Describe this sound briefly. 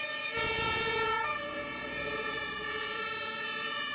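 German two-tone fire truck sirens (Martinshorn) sounding, several at once at different pitches and out of step, each stepping back and forth between a high and a low note. Truck engines can be heard passing under them.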